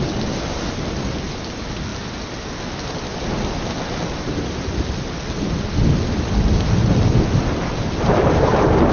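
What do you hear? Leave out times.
Thunderstorm: steady rain with gusting wind and low rolling rumbles of thunder that swell up several times.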